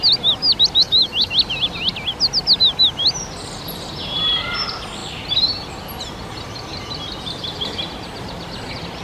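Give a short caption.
Songbird singing.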